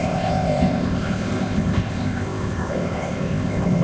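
Large diesel engines of silage machinery running steadily: a John Deere 8600i self-propelled forage harvester driving along, then a tractor pulling a loaded forage wagon.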